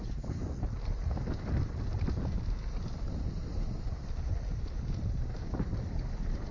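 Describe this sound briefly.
Heavy wind rushing over the microphone of a camera riding on a mountain bike descending a dirt trail at speed, with tyres on loose dirt and frequent short knocks and rattles from the bike over bumps.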